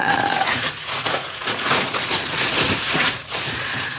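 A shipping package being slit and torn open with a small paring knife: irregular scraping, tearing and rustling of the packaging.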